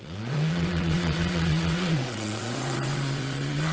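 Car engine revving: it climbs quickly to a steady high pitch, drops about two seconds in as at an upshift, then climbs slowly again.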